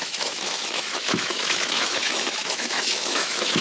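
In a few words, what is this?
water spray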